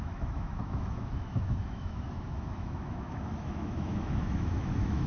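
Steady low rumble with a hiss above it, growing louder near the end.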